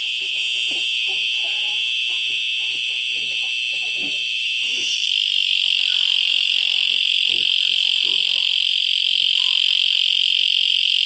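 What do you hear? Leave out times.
Chickens clucking among many short, irregular knocks and rustles.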